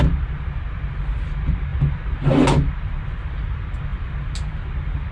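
Plastic shrink-wrap on a sealed trading-card box being slit and torn with a cutter: two short, sharp crinkling rips, one at the start and one about two and a half seconds in, over a low steady hum.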